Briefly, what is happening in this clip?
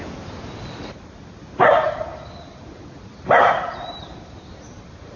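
A dog barking.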